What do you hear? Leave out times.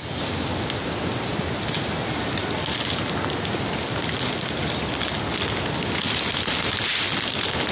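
Insects in the forest keep up a steady high buzz.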